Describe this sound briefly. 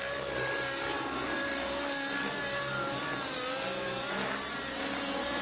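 Outrage Velocity radio-controlled helicopter's glow (nitro) engine and rotor running at high speed in flight. The pitch wavers up and down continuously.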